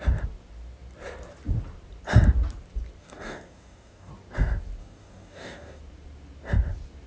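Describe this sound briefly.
Intense sniffing close to the microphone.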